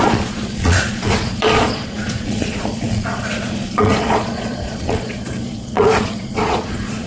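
A spatula stirring chunks of fried chicken through thick, reducing sauce in a black pan: irregular scrapes and light knocks against the pan, over a faint sizzle.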